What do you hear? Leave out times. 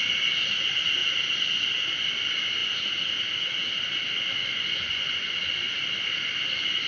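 Forest insect chorus: a steady, unbroken high-pitched drone that holds one level throughout.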